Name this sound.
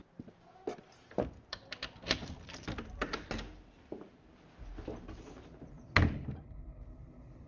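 pouring liquid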